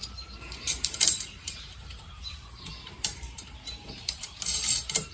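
Small stainless steel nuts and bolts clicking and clinking as they are handled and threaded by hand onto the flange of a still column. The clicks come irregularly, loudest about a second in and again near the end.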